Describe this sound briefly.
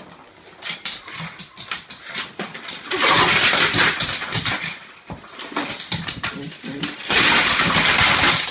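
Small dog ripping and shredding paper mail: paper tearing and crinkling in several bursts.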